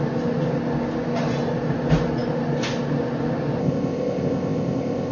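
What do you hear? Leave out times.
Steady hum of a running kitchen appliance, with scattered sharp clicks and knocks of dishes and glassware.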